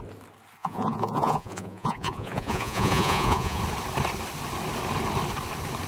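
Engine of a small off-road vehicle running steadily as it drives across a frozen lake, starting about a second in.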